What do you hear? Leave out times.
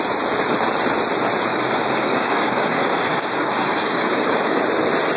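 Small hail and heavy rain falling on wet pavement: a steady hiss with scattered sharp ticks of hailstones striking.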